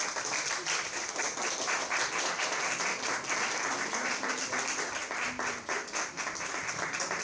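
Audience applauding: a few scattered claps grow into full, sustained applause right at the start.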